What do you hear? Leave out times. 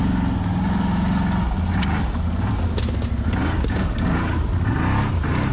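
ATV engine running steadily at low speed over rough forest ground, with scattered cracks and knocks from the machine working over the terrain.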